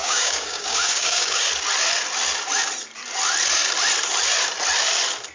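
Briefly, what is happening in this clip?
Electric RC drift car's motor whining as it revs up and down in surges, with its tyres scrubbing and sliding across a tiled floor.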